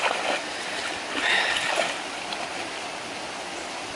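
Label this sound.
dog splashing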